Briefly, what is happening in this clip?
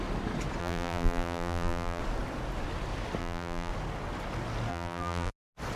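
Surf washing against and over jetty rocks, a steady rushing noise, with wind buffeting the microphone.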